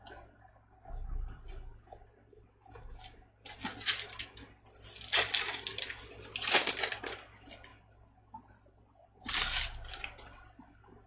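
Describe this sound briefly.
A trading-card pack wrapper being torn open and crinkled by hand, in a few short loud bursts of tearing noise between quieter handling of the cards.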